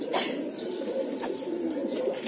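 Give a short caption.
A loft of domestic pigeons cooing together: a continuous chorus of overlapping low, warbling coos.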